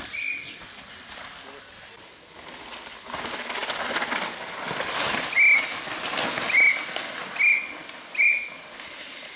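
Short, shrill whistle blasts, one about half a second in and then a run of five or six in the second half, the loudest sounds here. Under them is the rush of downhill mountain bike tyres over loose dirt and gravel, which builds as riders pass close by.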